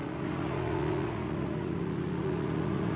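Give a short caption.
2021 Chevrolet Silverado Trail Boss 6.2-litre V8 revving hard through a loud aftermarket exhaust in a burnout, its rear tires spinning.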